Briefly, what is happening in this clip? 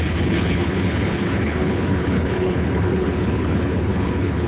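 Freight train of tank cars rolling past, a steady rumble of wheels on rail.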